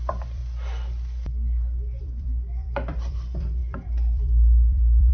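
Bread slices pressed and rubbed into corned mutton frying in a nonstick pan, with a light sizzle and a few scraping clicks against the pan. A low rumble grows louder about four seconds in.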